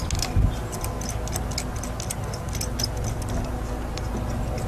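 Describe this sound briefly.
Small metallic clicks and ticks, irregular and scattered, as the metal fittings at the foot of a sailboat's wire forestay are handled and tightened by hand.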